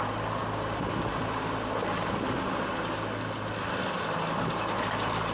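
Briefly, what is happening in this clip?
Bobcat T190 compact track loader's diesel engine running steadily as the machine travels on its rubber tracks and works its loader arms. Scattered clanks come from the machine throughout.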